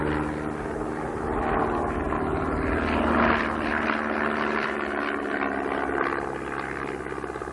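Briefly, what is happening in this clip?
Single-engine propeller biplane's engine droning through aerobatic manoeuvres. It swells and fades, and its pitch shifts up and down as the aircraft tumbles and changes attitude.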